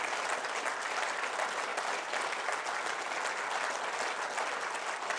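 Audience applauding: many people clapping at once, at a steady level.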